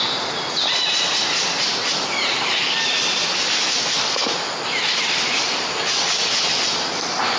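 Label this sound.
insects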